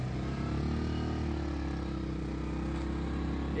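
Motorcycle engine running steadily under way, close up from on the bike, its note holding an even pitch.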